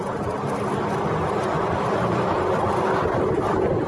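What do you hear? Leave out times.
Street traffic and road noise heard from a moving bicycle.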